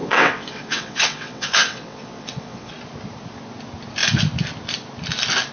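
Sharp clicks and clacks of small steel hardware and hard plastic parts being handled, including a button-head bolt set down on a wooden tabletop, followed by two longer, softer handling noises a little past the middle.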